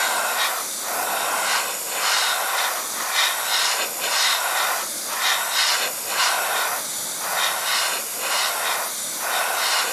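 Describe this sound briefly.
Airbrush with a paint cup spraying paint.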